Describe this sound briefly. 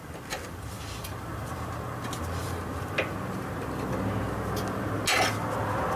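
Light metallic clicks and taps of pliers and fingers working a cotter pin out of a tie rod end's castle nut.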